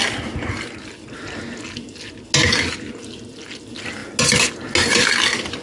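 A spoon stirring egg noodles in cream sauce in a stainless steel stockpot: soft wet stirring, with a few sharp knocks of the spoon against the pot, one about halfway through and two near the end.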